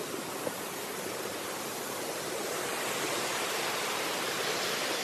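Waterfall and creek rushing: a steady, even roar of falling water that grows a little louder about halfway through.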